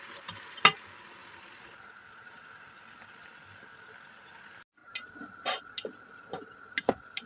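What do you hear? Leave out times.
Wooden spatula stirring meat and chickpeas in a metal cooking pot, knocking and scraping irregularly against the pot's sides and bottom.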